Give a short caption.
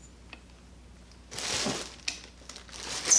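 Handling noise from a Milwaukee M18 Fuel string trimmer power head: a few faint clicks.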